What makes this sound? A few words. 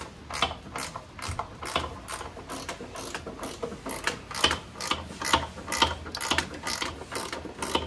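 ratchet wrench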